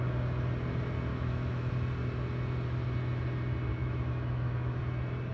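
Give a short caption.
Challenger self-propelled windrower running steadily as it mows.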